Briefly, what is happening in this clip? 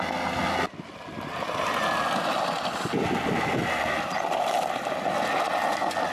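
Small moped scooter engine running at high revs.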